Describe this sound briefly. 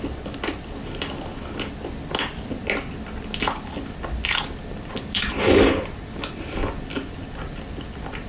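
Eating: bites into a whipped-cream-topped croissant and chewing, with many short irregular mouth clicks and smacks.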